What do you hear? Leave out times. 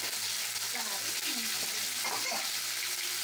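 Chilli sambal sizzling in a non-stick frying pan while a wooden spatula stirs it, with a few sharp scrapes and clicks against the pan.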